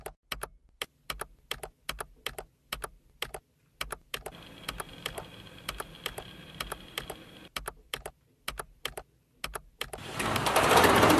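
Computer keyboard keys clicking in an even rhythm, about three keystrokes a second. About ten seconds in, a louder rushing noise rises over them.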